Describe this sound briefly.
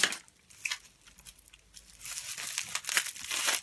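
Plastic bubble wrap crinkling as it is handled and its tape picked at.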